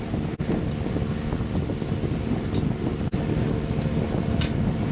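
Steady whirring mechanical hum, fan-like, with a few brief light metallic clinks of a wrench working on the golf cart's front-suspension bolts. The sound breaks off for an instant twice where the footage is cut.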